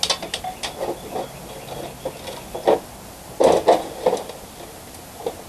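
Light clinks, taps and knocks of sheet-metal and coil parts of an air conditioner being handled and shifted during dismantling, loudest in a quick cluster about three and a half seconds in.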